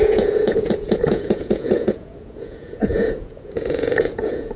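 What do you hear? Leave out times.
Airsoft guns firing.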